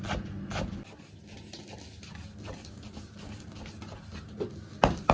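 Cleaver slicing fermented Napa cabbage (suan cai) into shreds on a wooden chopping block: knife strokes about two a second that stop about half a second in, then two sharp chops again near the end.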